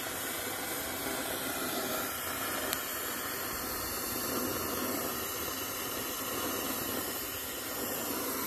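Oxy-acetylene torch with a rosebud tip burning steadily on a copper refrigerant joint being brazed: a continuous hissing rush of flame.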